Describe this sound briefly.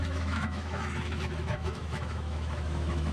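Diesel engine of a compact construction machine running steadily at constant speed, a loud low hum.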